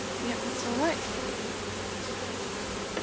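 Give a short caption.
Honeybees buzzing in a steady drone around an open hive of honey frames.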